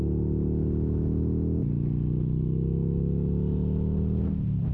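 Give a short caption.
Harley-Davidson V-twin motorcycle engine under way, loud and close.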